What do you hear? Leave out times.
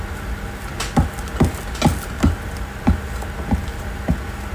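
Glue stick dabbed and rubbed along the edge of a paper page on a cutting mat.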